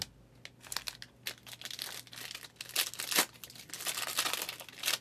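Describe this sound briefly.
Foil trading-card pack wrappers from Mosaic NFL hobby boxes being torn open and crinkled, one pack after another, in repeated bursts with short pauses between.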